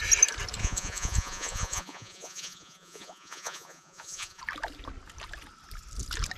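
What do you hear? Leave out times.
Sounds of a canoe on a creek: water splashing and small knocks against the hull, with wind gusting on the microphone at times.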